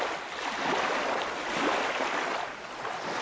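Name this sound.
waves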